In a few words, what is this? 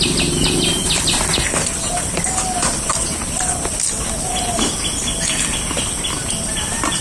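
rooster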